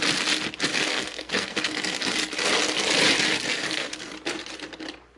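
Clear plastic bag crinkling and rustling as a riflescope is worked out of it by hand, dying away about four and a half seconds in.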